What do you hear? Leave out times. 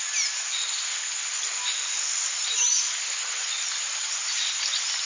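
Steady high-pitched chirring of insects, with a few short bird-like chirps scattered through it.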